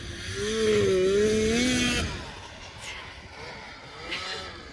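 Snowmobile engine revving as it drives close by, its pitch rising and falling, loudest from about half a second to two seconds in, then running on more faintly.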